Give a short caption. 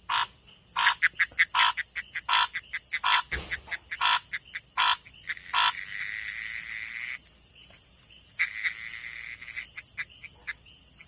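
Male Pithecopus gonzagai monkey frogs calling: short sharp clicking notes, some single and some in quick runs, with a few longer drawn-out notes between them. These are vocalizations of two rival males during a physical tussle.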